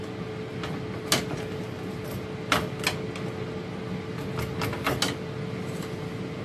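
A handful of light plastic clicks and taps from the guide rails being fitted into a Xerox WorkCentre 3335/3345 flatbed scanner frame by hand, over a steady faint hum.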